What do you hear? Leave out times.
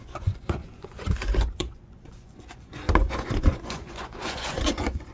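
Cardboard card boxes and wrapped trading-card packs being handled: irregular taps, knocks and short rustles as the packs are pulled out of the boxes and stacked.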